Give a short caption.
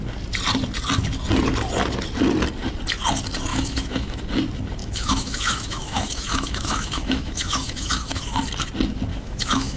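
Hard blue-dyed ice pieces being bitten and chewed close to the microphone: a steady run of crisp crunches and grinding as the ice breaks between the teeth.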